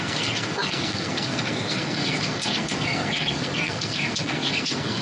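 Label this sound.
chicken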